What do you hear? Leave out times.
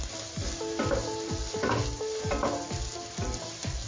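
Onions and green chillies with ginger-garlic paste and turmeric frying in oil in a nonstick kadai, a steady sizzle as the raw smell of the masala base is fried off. A flat spatula stirs and scrapes the pan now and then.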